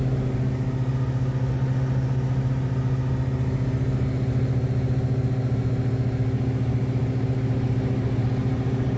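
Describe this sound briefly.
Diamond DA40NG's Austro AE300 turbo-diesel engine and propeller at full take-off power during the take-off roll and lift-off.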